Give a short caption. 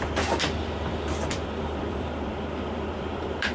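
Charging cable and plastic power adapter being picked up and handled on a wooden desk: a scatter of light clicks, taps and a brief scrape over a steady low hum.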